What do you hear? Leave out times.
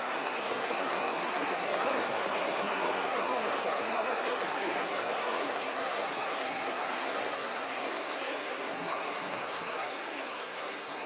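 Steady wash of sea surf on a rocky shore, with occasional low thumps of wind on the microphone.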